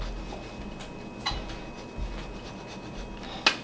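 Parmesan being grated on a flat metal hand grater: quiet scraping, with a few sharp clicks, the loudest near the end.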